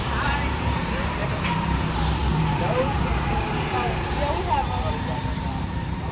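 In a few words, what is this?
go-kart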